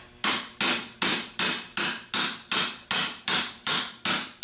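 Hammer striking a half-inch socket extension to drive a new bushing into a 37MT starter's nose cone: an even run of about thirteen metal-on-metal blows, nearly three a second, each one ringing.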